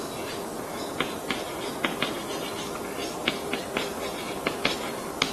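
Chalk writing on a chalkboard: faint, irregular taps and short scratches of the chalk against the board.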